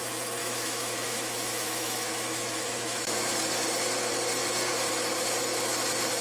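Metal lathe running with a steady motor hum while a boring bar takes a light finishing pass, a few thousandths, inside a 3D-printed plastic ring. The hum carries on unbroken and gets slightly louder about three seconds in.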